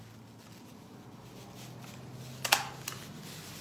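Thin plastic trash bag liner rustling faintly as it is handled, then a stapler clacking once sharply near the end, with a smaller click just after.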